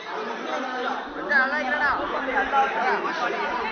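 Several people talking over one another at once, a lively overlapping chatter of voices, loudest about halfway through.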